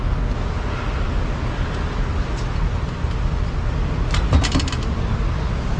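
Steady low roar of water rushing through a dam's outflow channel, with a short burst of clicks and rattles about four and a half seconds in.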